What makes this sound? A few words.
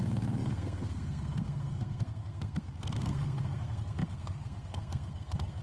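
motorcycle engine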